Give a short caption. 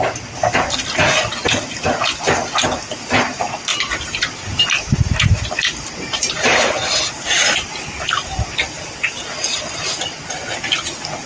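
Wet eating sounds of a person eating watery fermented rice (basi pakhala bhat) by hand.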